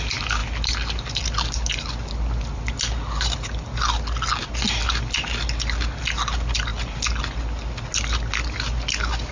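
Close-miked chewing of raw cucumber spears by two people, with many irregular sharp wet mouth clicks, over a steady low hum.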